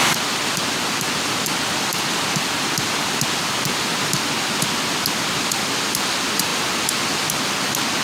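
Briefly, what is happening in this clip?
Steady rush of a fast-flowing river.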